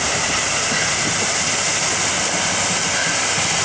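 LNER A4 steam locomotive hissing steam steadily as it moves slowly along the track.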